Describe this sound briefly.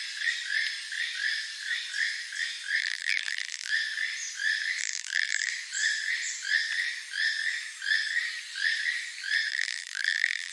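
Keel-billed toucan calling.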